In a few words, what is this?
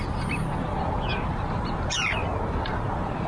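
bird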